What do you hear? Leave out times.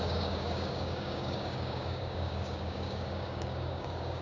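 A heavy vehicle passing by.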